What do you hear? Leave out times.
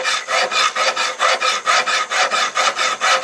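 Hand file stroking across the steel edge of a tomahawk head forged from an old horseshoe rasp, clamped in a vise.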